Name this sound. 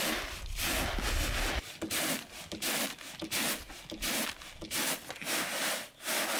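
scraping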